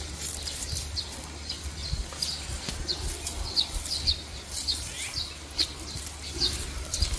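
Small birds chirping in short, high, separate notes at an uneven pace, over a low steady rumble.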